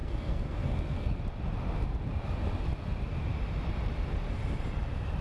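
Motorcycle riding along, engine running steadily under heavy wind noise on the microphone.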